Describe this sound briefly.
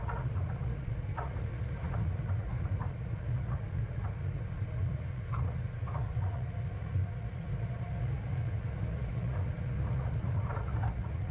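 A vehicle driving along a dirt and gravel road: a steady low engine and road rumble, with frequent irregular rattles and knocks from the rough, stony surface.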